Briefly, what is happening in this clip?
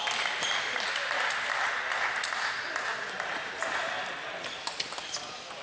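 Table tennis rally: the ball clicking sharply off bats and table in a series of quick taps, with voices in the hall.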